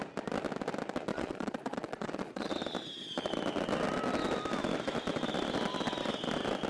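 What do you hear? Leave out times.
Fireworks finale.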